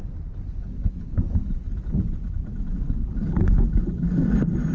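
Steady low rumble of a sailboat underway on a calm sea, with a few light knocks.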